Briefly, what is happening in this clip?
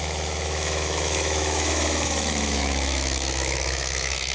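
A Piper Cub light plane flying low past under engine power.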